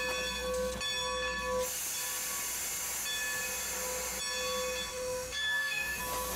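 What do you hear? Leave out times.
Strasburg Rail Road No. 90, a 2-10-0 steam locomotive, working its train away: steam hissing and exhaust strokes at a slow, regular beat.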